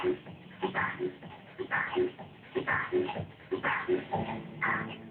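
Container crane machinery working, making a short sound that repeats about once a second.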